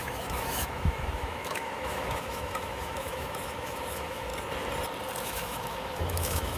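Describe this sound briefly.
Wire whisk scraping and rattling against the bottom and sides of a stainless steel saucepan, stirring milk into a butter-and-flour roux.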